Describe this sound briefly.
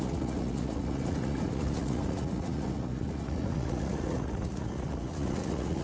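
Can-Am ATV engine running as the quad drives along.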